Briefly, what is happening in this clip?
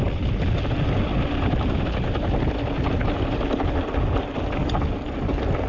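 Wind buffeting the microphone while riding a mountain bike, with a steady low rumble underneath.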